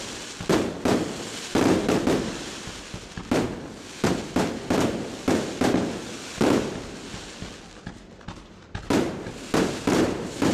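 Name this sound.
fireworks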